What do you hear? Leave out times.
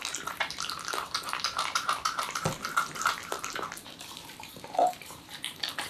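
Corgi chewing and licking a piece of raw poultry.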